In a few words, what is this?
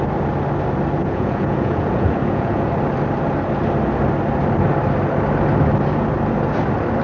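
truck engine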